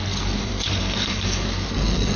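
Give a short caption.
A metal ice cream scoop and spoon clink a few times against the tub.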